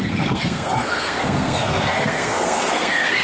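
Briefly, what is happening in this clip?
Many small birds chirping and calling over one another.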